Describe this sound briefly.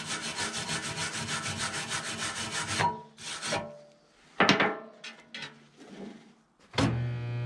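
Scratchy rubbing on steel with a few knocks.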